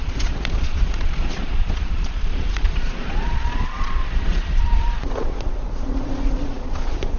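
Wind buffeting the microphone: a steady, uneven low rumble, with a few faint short gliding tones about halfway through.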